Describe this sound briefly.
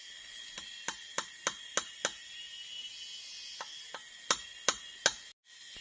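Hammering at the joint of a wooden pole ladder.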